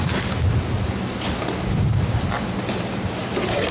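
Crinkling and rustling of a metallized anti-static bag and cardboard packaging being handled as a graphics card is lifted out of its box. The sound comes in short, irregular bursts over a steady low hum.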